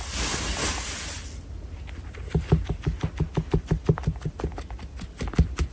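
Newborn rabbit kits stirring in their nest on a towel: a faint rustle, then a run of quick, light ticks, about five or six a second, for several seconds.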